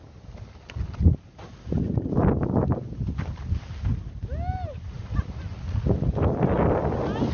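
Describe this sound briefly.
Skis scraping and hissing over snow during a downhill run, with wind buffeting the microphone, swelling louder in several turns.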